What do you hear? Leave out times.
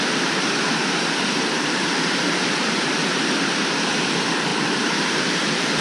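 Waterfall spilling over a low dam into the pool below.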